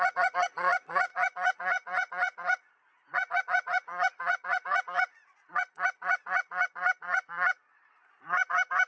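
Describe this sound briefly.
Goose calls.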